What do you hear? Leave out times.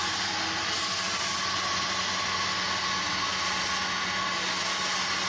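Steady machine hum with an even hiss, holding level throughout.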